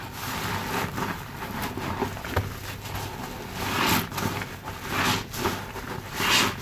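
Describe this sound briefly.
A soaked sponge squeezed and pressed by rubber-gloved hands in a basin of thick detergent foam: wet squelching and crackling suds.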